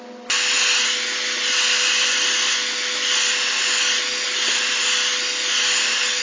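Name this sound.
hair dryer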